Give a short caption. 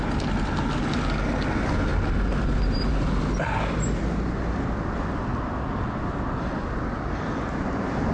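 Road traffic heard from a moving bicycle: a steady rumble of tyre and road noise.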